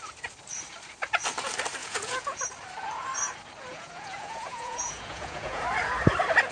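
Bantam chickens clucking, with a wavering, drawn-out call in the middle, and a sharp knock about six seconds in.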